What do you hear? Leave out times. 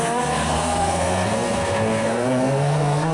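Engines of a pack of small hatchback Fol'Car racing cars on a dirt track, revving hard together, with several engine notes rising and falling over one another as the cars accelerate and lift.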